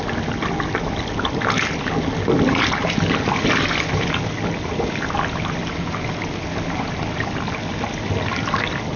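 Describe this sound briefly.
Pork carnitas frying in a large pot of hot lard, a steady bubbling sizzle with many small pops and crackles.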